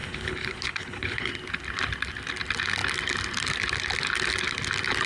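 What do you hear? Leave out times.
Rain and splashing water: a dense hiss of pattering with many small ticks, like raindrops striking the camera.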